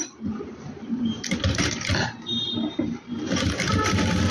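A few light clicks and knocks as the cloth is set under the presser foot, then a sewing machine starts stitching about three and a half seconds in and runs at a fast, steady rhythm.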